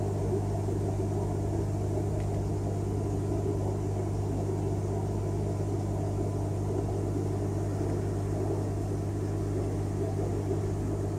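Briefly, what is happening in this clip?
Steady low hum with a constant rumble underneath, the running noise of aquarium equipment such as air pumps and filters.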